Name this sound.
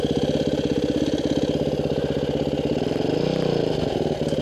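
motorcycle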